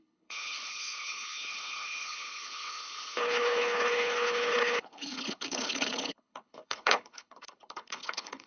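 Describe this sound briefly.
Woodworking shop sounds in quick cuts: light handling clicks and taps.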